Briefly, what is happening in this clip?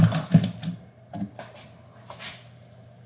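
Kitchen handling sounds.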